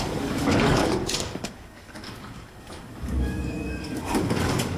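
Elevator sounds from a film scene: the doors sliding, with a few clicks, in the first second, then a low steady hum of the elevator car.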